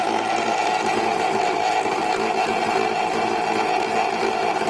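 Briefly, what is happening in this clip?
Vintage 1970s Rolla-Matic toy washing machine running after its repair: its small electric motor whirs steadily as the drum and pulley wheel turn.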